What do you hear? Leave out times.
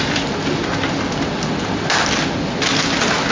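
Plastic packing wrap rustling and crinkling in irregular bursts as it is handled, with a few light clicks from zip ties being cut.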